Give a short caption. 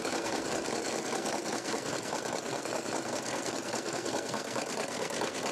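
Brother NV2600 computerized embroidery machine stitching rapidly and steadily.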